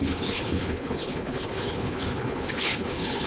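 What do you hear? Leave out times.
A hand mixing mashed potato with spices on a ceramic plate, with a few soft knocks against the plate. Underneath runs a steady low hum with faint high chirps.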